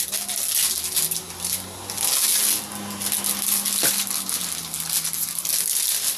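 Clear plastic packaging sleeve crinkling and rustling as it is handled and the welcome booklet is worked out of it, with a sharp click a little after three and a half seconds in.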